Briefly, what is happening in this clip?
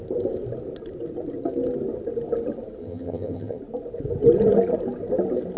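Scuba diver breathing through a regulator underwater.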